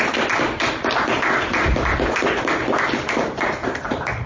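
A small group of people applauding, many hands clapping unevenly; the clapping thins out and fades near the end.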